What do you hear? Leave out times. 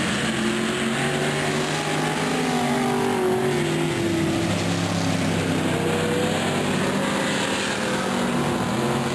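Pure stock dirt-track race cars running in a pack, several engines overlapping and each repeatedly rising and falling in pitch as the drivers get on and off the throttle.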